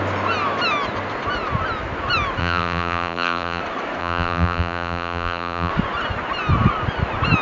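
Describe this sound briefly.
A flock of wild geese calling.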